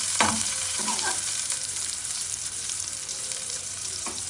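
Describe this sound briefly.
Sliced onions sizzling in hot oil in a metal pan, starting loud as they drop in and slowly settling to a steadier, quieter fry.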